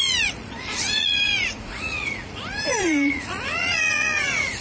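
Young kittens meowing, a string of about six thin, high-pitched mews, one in the middle sliding down in pitch.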